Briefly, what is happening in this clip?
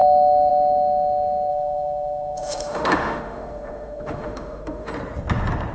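Two-note 'ding-dong' doorbell chime.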